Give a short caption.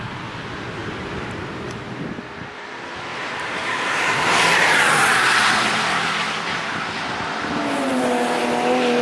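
Several track cars passing one after another at speed, engines revving hard, their pitch rising and dropping through gear changes.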